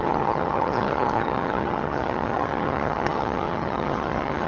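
City street ambience: a steady wash of distant voices and traffic, with one sharp click a little past three seconds in.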